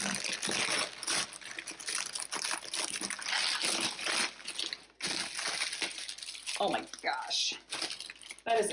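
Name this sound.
plastic bag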